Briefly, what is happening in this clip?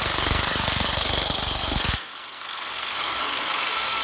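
Makita electric demolition hammer on a wheeled tile-stripper cart, running and chipping Saltillo tile and mortar off the floor with a wide chisel blade.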